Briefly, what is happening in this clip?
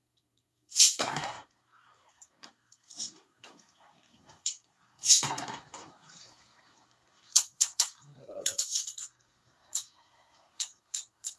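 Two Beyblade Burst spinning tops battling in a plastic stadium.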